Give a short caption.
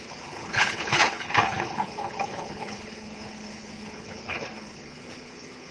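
JCB tracked hydraulic excavator's diesel engine running steadily under load as the bucket digs and shifts earth and rock.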